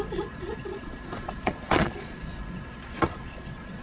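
A toddler's hand slapping a plastic high-chair tray: one loud smack about two seconds in, with a lighter tap just before it and another about a second later. A short wavering hum from the child at the start.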